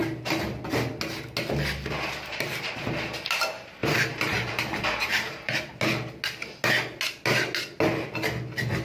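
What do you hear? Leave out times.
Two metal spatulas chopping and scraping on the steel cold plate of a rolled-ice-cream pan, in rapid, uneven taps with scraping between them. They are mixing mint and dates into the cream base as it freezes.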